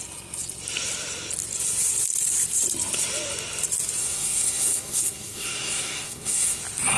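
Rustling and crinkling of a Christmas wreath's evergreen boughs and ribbon being handled and arranged close to the microphone, with a brief louder sound about six and a half seconds in.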